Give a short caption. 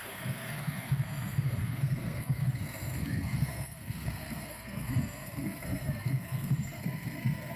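Miniature ride-on train rolling along its narrow-gauge track, heard from a passenger car: a steady rolling noise with an uneven low pulsing.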